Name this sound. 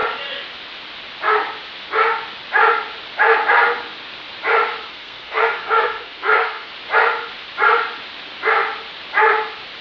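dog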